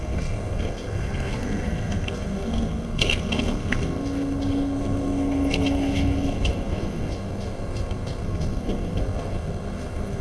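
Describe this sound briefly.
Steady low electrical hum.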